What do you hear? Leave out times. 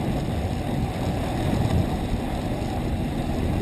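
Steady rumble of a ski bike's runners sliding over packed, groomed snow while it is towed up a T-bar lift, mixed with wind on the helmet-mounted camera.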